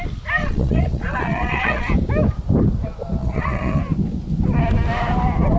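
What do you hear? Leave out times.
Beagles baying on a rabbit's trail: a run of separate bawling calls from several hounds.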